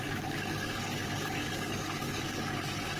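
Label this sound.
washing machine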